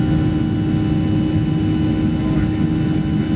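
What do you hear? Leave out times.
Boeing 737-400's CFM56-3C1 turbofan engines at high power as the jet climbs just after liftoff, heard inside the cabin beside the wing.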